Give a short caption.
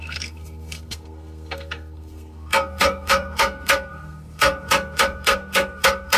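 Hammer striking a vise grip clamped onto a seized, rust-stuck brake caliper slide pin, each blow ringing metallically. About five quick strikes, a short pause.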